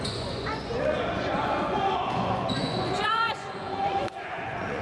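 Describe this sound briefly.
Sounds of a basketball game in an echoing gym: a basketball bouncing on the hardwood floor and spectators chatting.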